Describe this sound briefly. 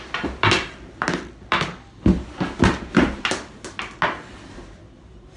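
Mini hockey balls being shot at a goalie, striking his pads, stick and the floor in a run of sharp, irregular knocks and smacks, some in quick succession.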